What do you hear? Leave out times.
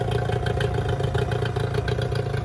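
2007 Yamaha 9.9 hp four-stroke tiller outboard running steadily on a test stand, fed by a flush hose.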